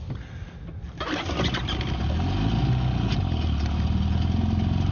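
Yamaha 25 hp two-stroke outboard motor starting up after a fuel tank switch: it catches about a second in and then runs steadily. The first tank had run empty, so this is the restart on fuel from the freshly connected tank.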